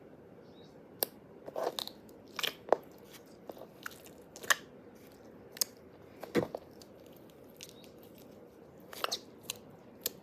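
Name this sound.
slime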